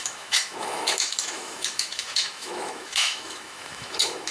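Handling clicks and taps as whip antennas are fitted onto the connectors of an antenna bracket: small plastic and metal parts knocking together, with a sharper knock about three seconds in.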